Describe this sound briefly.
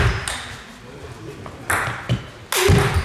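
Table tennis rally.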